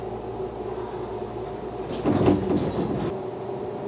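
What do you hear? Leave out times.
Inside a JR West 227 series electric train.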